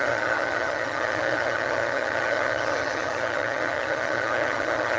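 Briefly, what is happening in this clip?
A steady mechanical hum like an engine running, unchanging throughout.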